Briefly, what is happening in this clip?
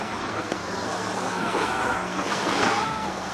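Lake water lapping gently, with wind rushing on the microphone.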